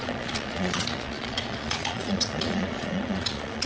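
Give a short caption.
Sheets of origami paper crinkling and creasing under the fingers as they are folded by hand.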